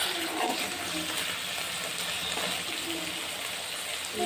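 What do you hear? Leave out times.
Paneer, green peas, onion and green chillies sizzling steadily as they fry in oil in a wok.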